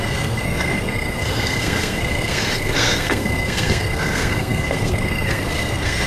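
Night ambience of crickets trilling in one steady high note, broken briefly about twice a second, with frogs calling faintly.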